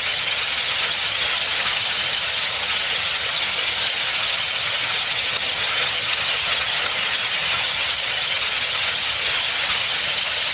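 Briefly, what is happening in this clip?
Food frying in a metal pan on a portable gas stove. A few light knocks and clinks come first.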